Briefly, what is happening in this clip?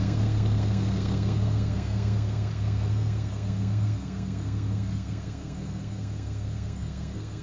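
A road vehicle driving.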